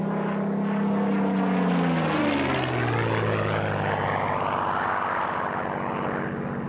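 Single-engined propeller fighter plane flying past low. Its engine drone drops in pitch about two seconds in as it passes, then runs on with a rushing sound and fades out near the end.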